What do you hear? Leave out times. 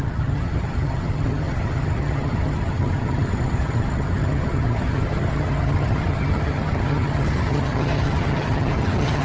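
Diesel freight locomotive hauling a grain train as it approaches: a low engine rumble that grows steadily louder.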